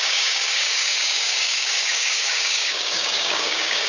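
Milkfish frying in hot oil in a pan, a loud, steady sizzle that thins slightly about three seconds in.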